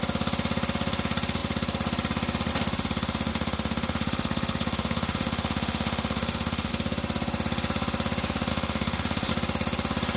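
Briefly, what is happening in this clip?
Lawn tractor's small gasoline engine running steadily, warming up soon after a cold start.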